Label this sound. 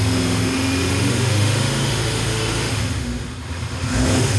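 motorcycle engine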